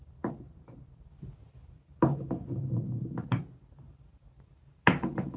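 Wooden Cuboro marble-run cubes knocking and rubbing together as they are pushed into place by hand: a single knock about half a second in, a cluster of knocks with a scraping rub in the middle, and a few more knocks near the end.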